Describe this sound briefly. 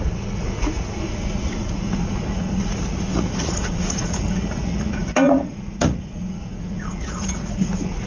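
Steady hum of the reach-in cooler's refrigeration unit running.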